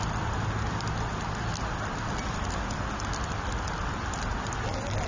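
Steady low rumble of a distant jet aircraft, with many light ticks of raindrops pattering throughout.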